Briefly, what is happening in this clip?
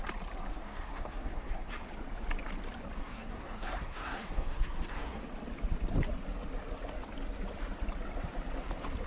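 Shallow rocky mountain stream babbling over and between boulders, a steady rushing water sound, with occasional short clicks and knocks scattered through.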